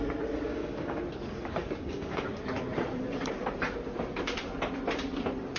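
Footsteps on a hard stone floor: irregular sharp clicks and taps, two or three a second, building after the first second over a low background hum.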